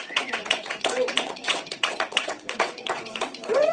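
Scattered handclaps from a small audience, many quick irregular claps, with people's voices talking over them.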